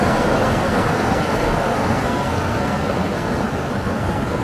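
River rapids: water rushing and splashing over a ledge of flat boulders, a steady rushing noise that eases slightly toward the end.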